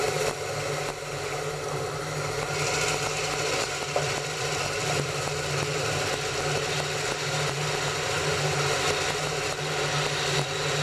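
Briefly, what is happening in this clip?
Electric train running along the track: a steady mechanical whirr and hiss of the moving train.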